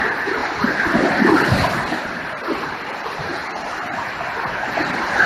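Steady rushing of the Niagara River's whitewater rapids, heard through the trees, with a few low thumps, the loudest about a second in.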